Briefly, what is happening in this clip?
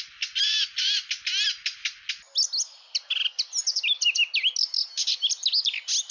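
Eurasian blackcap singing: a long run of fast, high warbled phrases.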